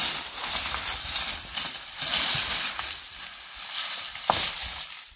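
Uneven outdoor hiss and rustling that swells and fades, with one sharp click about four and a half seconds in.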